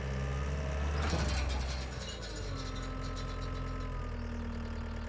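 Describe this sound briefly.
Takeuchi compact track loader's diesel engine working hard as it pulls on a chain against a seized drive shaft slip joint that will not come apart, its pitch rising and falling as the load changes.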